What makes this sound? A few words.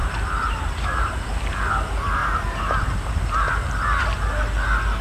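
crow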